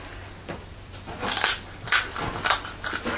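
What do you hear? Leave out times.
A metal utensil clinking and scraping against a glass baking dish as chopped root vegetables are tossed. Later come kitchen shears snipping and crunching through raw ptarmigan to spatchcock the birds.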